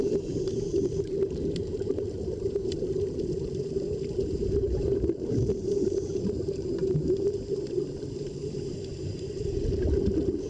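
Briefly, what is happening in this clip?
Steady bubbling, gurgling rush of air and water around a helmet diver underwater, over a constant low drone.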